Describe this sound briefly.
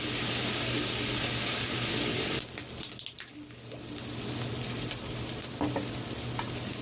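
Pork belly sizzling on a tabletop grill pan.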